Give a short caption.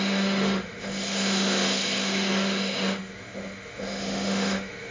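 Wood lathe turning a cherry-wood blank while a hand-held turning tool cuts into it: a rough scraping hiss over a steady hum.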